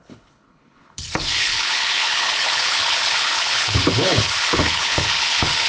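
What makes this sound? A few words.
frying meat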